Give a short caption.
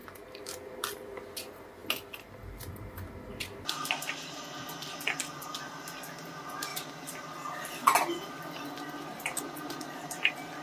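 Kitchen knife cutting fresh okra on a cutting board: scattered, irregular soft clicks and taps of the blade.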